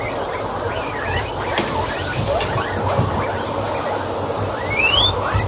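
A big group of guinea pigs eating chopped vegetables: steady munching and rustling with scattered short squeaks, and one louder rising whistle (a wheek) about five seconds in.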